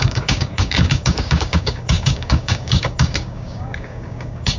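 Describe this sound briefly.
Typing on a computer keyboard: a continuous run of key clicks.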